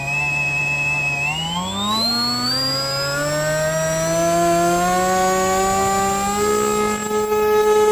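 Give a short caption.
Brushless electric motor of an RC foam glider spinning its propeller on the bench.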